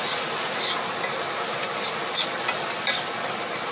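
A spatula stirring pork ribs and rice in water in a hot wok, with a few short sharp scrapes against the pan over a steady sizzle.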